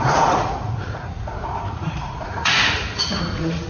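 A single sharp metallic clank about two-thirds of the way in, typical of gym weights being set down or knocked together, with a brief faint ring after it, over low background voices.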